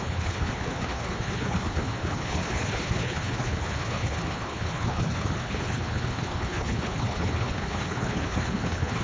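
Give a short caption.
A steady, even hiss, like rain or rushing water, with no distinct sounds standing out from it.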